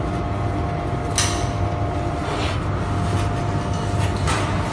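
A hand rubbing across and handling a welded sheet-steel ring, with one sharp knock about one and a half seconds in and softer brushing rustles later, over a steady faint hum.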